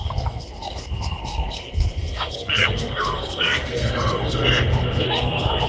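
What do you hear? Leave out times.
Bush ambience of insects and birds: a steady high insect drone with very fast ticking, and many short bird calls that fall in pitch, scattered throughout.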